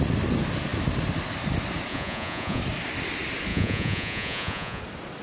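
Steady rush of a cascading mountain waterfall, with wind buffeting the microphone in low gusts. The rush drops a little near the end.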